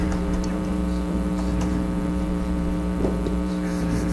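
Steady electrical mains hum, a stack of even buzzing tones, with a few faint clicks.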